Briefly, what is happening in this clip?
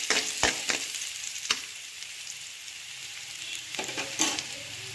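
Crushed garlic cloves sizzling in hot oil in a metal kadai.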